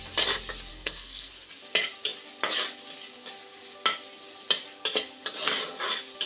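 Spatula stirring and scraping chopped onions, garlic and ginger as they fry in hot oil in a kadhai: a steady sizzle with irregular scraping strokes against the pan. The onions are being sautéed until soft.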